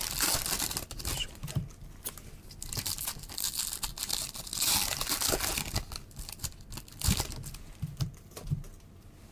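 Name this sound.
card pack wrapper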